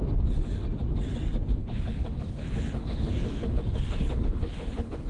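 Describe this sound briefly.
Narrow-gauge steam locomotive pulling a train away from the station: a run of regular exhaust beats over a low rumble, with the train running on the rails as it passes.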